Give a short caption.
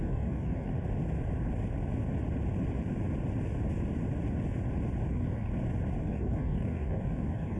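Steady low rumble of a car driving: engine, tyre and wind noise at an even level, with no change in pace.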